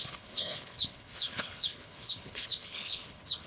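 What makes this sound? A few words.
chick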